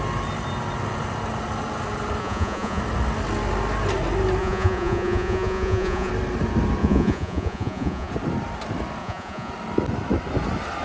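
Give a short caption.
Yanmar YT5113A tractor's diesel engine running steadily under load while driving a Niplo Grand Rotary SKL2600 rotary tiller through the soil.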